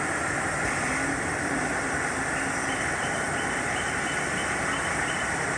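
Steady rushing background noise of a large indoor rainforest exhibit. Near the middle, a faint bird call repeats about eight short high notes in a row.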